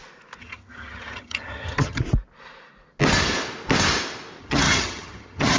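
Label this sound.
rifle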